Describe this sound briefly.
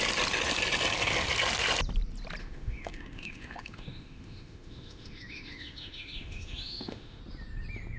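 Water spraying from a garden hose into a plastic bowl of potatoes, rinsing them.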